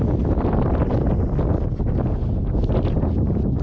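Wind buffeting the camera's microphone, a loud, steady low rumble, with short scratchy clicks running over it.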